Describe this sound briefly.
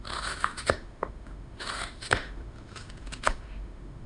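Hook knife (spoon knife) carving out the bowl of a wooden spoon.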